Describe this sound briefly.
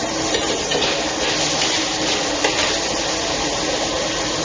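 Squid stir-frying in a large wok over a gas burner.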